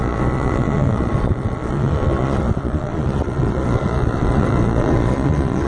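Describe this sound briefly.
Cordless PRO LIZZE hair clipper running steadily as it edges the hairline at the nape.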